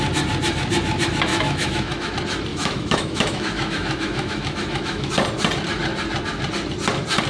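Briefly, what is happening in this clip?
Power hammer running and striking a hot 1.5-inch round steel bar held in tongs, upsetting it: a steady mechanical din with many sharp knocks.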